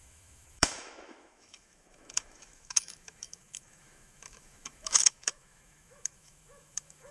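A single rifle shot about half a second in, sharp with a short ringing tail. A few seconds later comes a loud cluster of sharp clicks and rattles, with scattered clicks before and after.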